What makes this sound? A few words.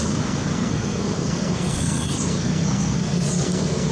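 ambience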